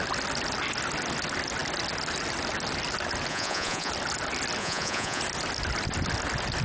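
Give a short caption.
Spring water trickling steadily as a thin stream falls from a mossy rock into a pond and splashes on the surface.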